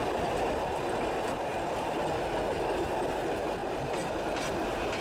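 Train running along the track, heard at an open window: a steady, loud rumble of wheels on the rails, with a few sharp clacks.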